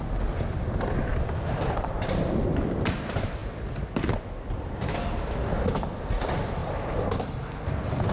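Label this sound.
skateboard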